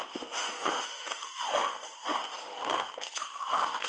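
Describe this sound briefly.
Ice coated in sticky matcha powder being bitten and chewed, close-miked: a quick, irregular run of crisp crunches.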